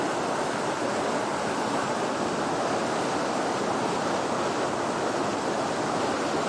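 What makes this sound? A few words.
river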